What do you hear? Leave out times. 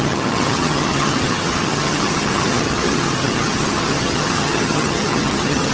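Machinery of an organic fertilizer granulation line running.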